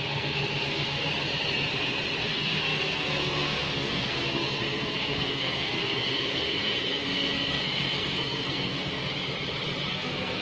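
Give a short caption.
Kobelco SK350 hydraulic excavator's diesel engine running steadily under load as the machine lowers a concrete U-drain section, a constant engine drone with a higher-pitched hiss above it.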